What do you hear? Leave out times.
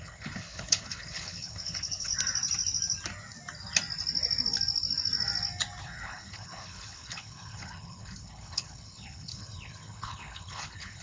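Eating by hand from a steel plate: fingers mixing and scooping rice and crab gravy.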